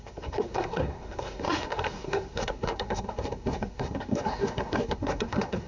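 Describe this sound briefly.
Handling knocks and clicks from a small plastic portable TV case on a workbench, with a long screwdriver driving screws into its back.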